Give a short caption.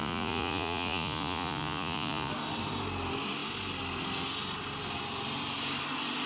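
Turbocharged pulling tractor at full throttle dragging a weight-transfer sled.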